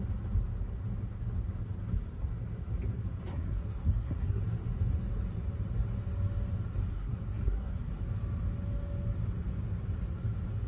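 Ride-on miniature train running along its track, heard from inside its small cab: a steady low rumble, with a few sharp clicks about two and a half and three and a half seconds in and again near the end.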